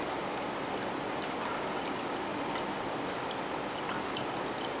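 A thin stream of liquid being poured slowly into a glass beaker, a faint steady trickle, with a few faint ticks.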